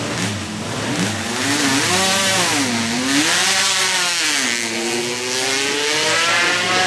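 Motorcycle engine revving hard as it passes, its pitch dipping and climbing twice, loudest around the middle.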